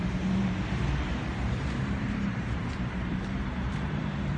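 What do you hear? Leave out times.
City street traffic: a steady wash of car and bus engines running and passing, with a low engine hum that swells and fades.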